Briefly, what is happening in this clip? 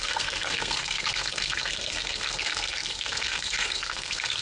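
Chicken pakoras deep-frying in hot oil.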